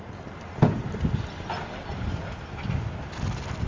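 Hoofbeats of a horse moving on soft dirt arena footing: dull low thuds in quick uneven groups, beginning with the loudest, sharpest thud about a second in.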